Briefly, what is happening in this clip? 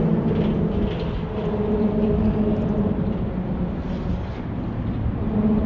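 A hooked striped bass splashing at the surface beside a kayak.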